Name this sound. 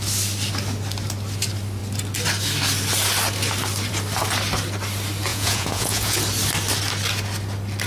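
paper rustling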